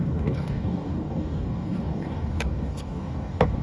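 Steady low outdoor background rumble, with a few short clicks or knocks; the sharpest comes a little after three and a half seconds in.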